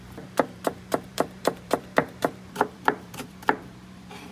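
Japanese kitchen knife chopping through rolled sheets of daikon radish onto a plastic cutting board, cutting it into fine strips: about a dozen quick, even knocks, roughly four a second, that stop near the end.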